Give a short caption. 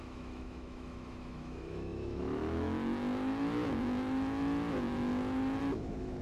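KTM 890 SMT's LC8c parallel-twin engine under way.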